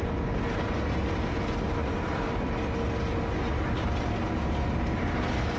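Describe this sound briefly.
Engine of an Alexander ALX400 double-decker bus heard from the rear lower-deck seats while the bus is under way.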